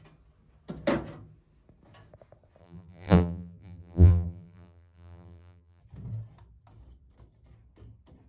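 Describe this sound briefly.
Sheet-metal wood stove being tended: separate metal clanks and knocks of the firebox door, a log and a poker against the stove, with quieter scraping in the ashes between them.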